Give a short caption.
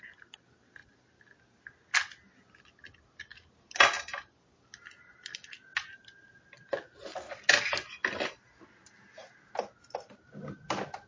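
Small clicks and scrapes of a precision screwdriver working the screws in the plastic underside of a TrackMaster toy van.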